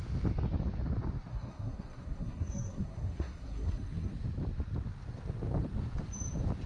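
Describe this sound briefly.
Wind buffeting the microphone of a camera at a moving car's side window, with the rumble of the car on a rough dirt road.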